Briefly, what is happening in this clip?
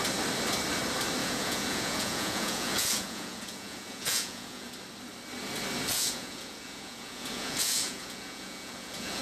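Mitsubishi 1E-4 four-colour sheet-fed offset printing press running with a loud, steady mechanical clatter.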